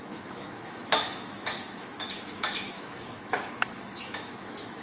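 Scattered sharp clinks and taps of tableware on a table: plates, foil takeaway trays and a drinking glass handled during a meal, about eight in all, the loudest a little over a second in.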